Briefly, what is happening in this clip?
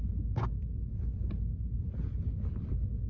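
Handling noise from a hidden phone camera being set in place by hand.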